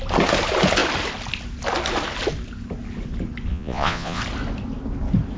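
Hooked sheepshead splashing at the water's surface beside a kayak as it is brought alongside to be landed, in three bursts about half a second, two seconds and four seconds in.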